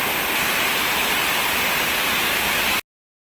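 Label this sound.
stream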